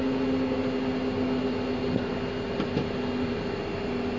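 Steady cockpit noise of an Airbus A320neo taxiing: the engines at idle and ventilation hiss under a few steady humming tones, with a couple of short clicks a little past the middle.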